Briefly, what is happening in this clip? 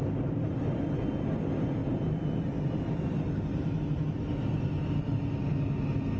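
Cabin noise inside an MD-88 airliner during landing and rollout on the runway: the steady, loud rumble of its tail-mounted Pratt & Whitney JT8D turbofans and the airframe.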